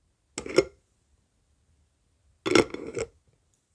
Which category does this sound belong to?
Sound effects > Objects / House appliances